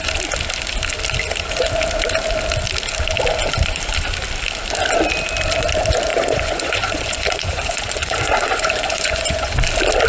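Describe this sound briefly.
Underwater sound picked up by a submerged camera.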